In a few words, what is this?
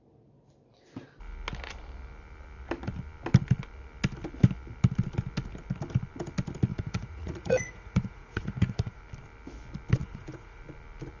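keyboard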